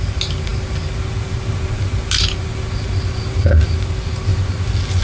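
A few faint, sharp clicks and one duller tap of a small tool prying at the metal back end of a T12 soldering tip to release its latch, over a low steady hum.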